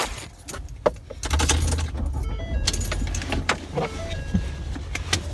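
Car keys jangling, with scattered small clicks and knocks, over a low steady rumble inside a car that strengthens about one and a half seconds in.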